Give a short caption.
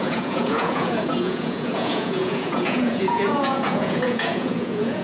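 Kitchen clatter: metal utensils clinking and scraping against metal bowls, plates and containers, with kitchen staff talking in the background.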